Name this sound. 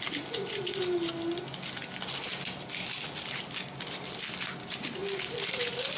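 foil wrapper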